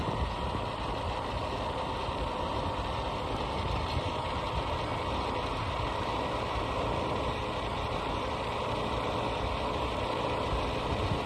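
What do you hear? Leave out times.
A vehicle engine running steadily while travelling, with a faint steady whine over the rumble.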